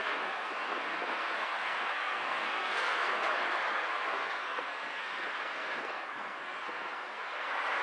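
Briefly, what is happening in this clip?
Road and traffic noise recorded from a car driving through city streets.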